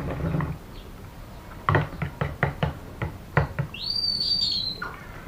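A metal spoon clicks against a plastic food tub in a quick run of about eight taps. Just after it comes one high, chirp-like squeak that rises and then holds for about a second.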